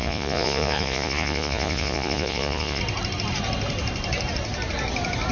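Voices of people talking around an open-air park, not close enough to make out words, over a steady low rumble. A faint, rapid, even buzz sits high above them.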